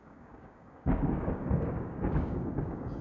Soundscapes > Nature
This distant thunder sound was recorded before a moderate thunderstorm arrived. Recording made with Zoom H4n.
thunder, mountain, nature, field-recording, storm